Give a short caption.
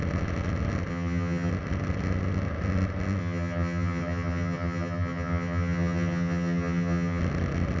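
Blade 350 QX3 quadcopter's four electric motors and propellers buzzing steadily, heard from the camera mounted on the drone.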